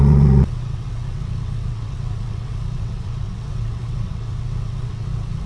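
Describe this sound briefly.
Honda Civic Type R FL5's turbocharged 2.0-litre four-cylinder idling after cold starts through a resonator-deleted, straight-piped exhaust, in several short clips from behind the car and from inside the cabin.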